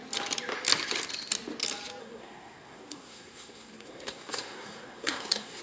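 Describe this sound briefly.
Decorative-edge craft scissors snipping paper in quick clicking cuts.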